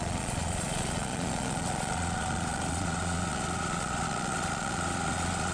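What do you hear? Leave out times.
MTD riding lawn tractor's engine running steadily as the tractor drives across grass.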